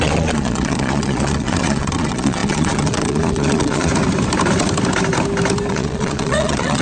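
Kiddie ride-on car rolling over brick paving: a loud, steady rumble and rattle from its wheels and plastic body, with a faint steady hum for a few seconds midway.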